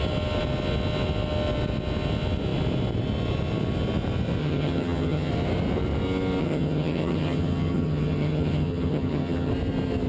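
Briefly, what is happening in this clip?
2009 Yamaha R1's crossplane inline-four engine heard from on board under heavy wind noise, its pitch climbing and dropping back several times as the bike accelerates, shifts and brakes around the track.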